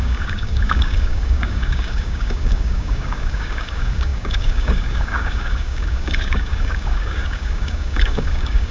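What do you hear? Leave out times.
Canoe paddles dipping and pulling through lake water, with repeated swishes and splashes from the strokes and a few sharp knocks of a paddle against the canoe. A low wind rumble sits on the microphone throughout.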